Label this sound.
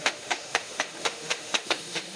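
spatula on wok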